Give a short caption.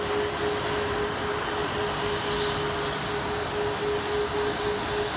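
Boeing 777-300ER's GE90-115B turbofan engines running at low power, a steady whine over a continuous rush.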